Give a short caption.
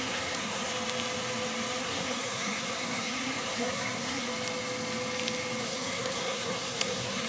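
Cruise ship MSC Grandiosa's propellers and machinery at slow speed, heard underwater through a hydrophone: a steady hum of several held tones, the strongest mid-pitched, over a hiss, with a few faint clicks.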